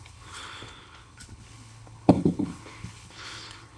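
Folded paper slips rustling faintly as they are tipped out of a cup and spread by hand, with a short vocal sound from the man a little over two seconds in.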